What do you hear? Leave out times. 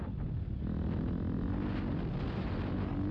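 Motocross bike engine running hard, heard close up.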